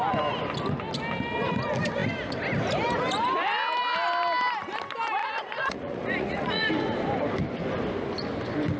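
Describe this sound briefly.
Live basketball on a hardwood court: a ball bouncing, sneakers squeaking on the floor, and players and spectators calling out.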